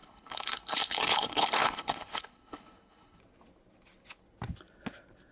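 Wrapper of a hockey card pack being torn open and crinkled for about two and a half seconds, then a few soft clicks as the cards are slid and handled.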